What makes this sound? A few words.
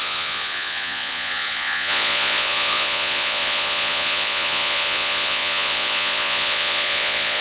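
angle grinder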